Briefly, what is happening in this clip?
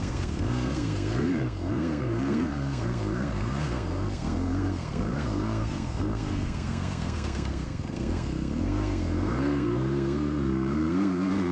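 Honda CRF250RX's single-cylinder four-stroke engine revving up and letting off again and again as the dirt bike is ridden hard, heard up close from on the bike.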